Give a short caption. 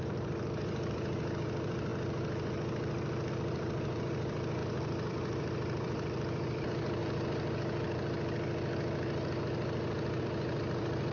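Propeller aircraft engine droning steadily in flight, heard from inside the cabin, with a constant low hum and a strong steady tone.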